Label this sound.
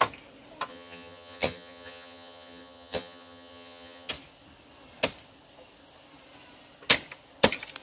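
chopping tool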